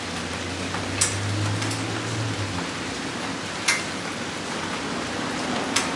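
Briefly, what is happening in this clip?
Steady rain hissing.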